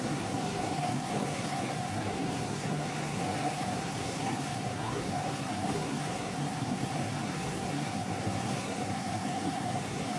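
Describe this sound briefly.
Cessna 172's piston engine and propeller droning steadily, heard from inside the cabin, with one strong steady tone over the drone.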